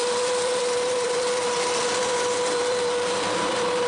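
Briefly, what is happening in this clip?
Twin-screw food extruder of a textured soy protein line running: a steady mechanical hum with a constant whine held at one pitch throughout.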